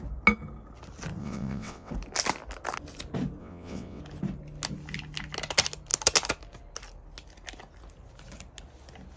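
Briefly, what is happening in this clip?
Wire whisk beating batter in a glass bowl, its wires clicking fast and steadily against the glass, in louder and softer spells.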